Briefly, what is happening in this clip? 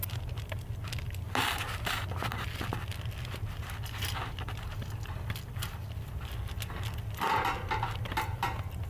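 West Siberian Laika and her puppies eating dry kibble from a steel bowl: small clicks and crunches of kibble against the metal, with a few sharp knocks.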